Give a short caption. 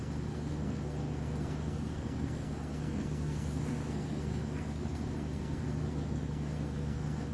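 Steady low mechanical hum of a running motor or machine.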